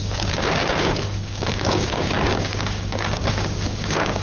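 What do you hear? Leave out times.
Newspaper pages rustling and crinkling in irregular bursts as they are handled and turned, over a low steady hum.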